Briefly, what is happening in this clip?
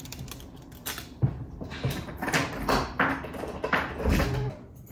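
Handling noises.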